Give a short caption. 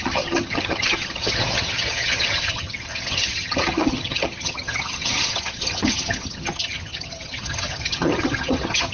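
Water poured from a plastic scoop over a baby monkey, splashing and trickling onto a wet concrete floor, in irregular pours and splashes that come and go.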